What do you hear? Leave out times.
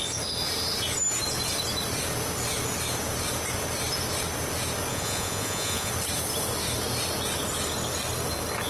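Outdoor ambience.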